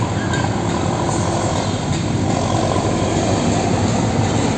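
Diesel engine of a Hino fuel tanker truck running as the truck drives past, with steady road noise.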